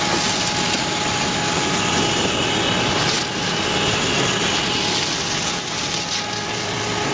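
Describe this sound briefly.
Vacuum truck running at a work site, a fairly faint steady roar of engine and vacuum pump with a faint held whine.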